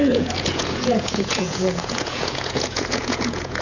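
Homeopathic medicine packaging being handled at a table: soft crinkling with many small clicks as the pills are sorted out, under faint murmuring voices.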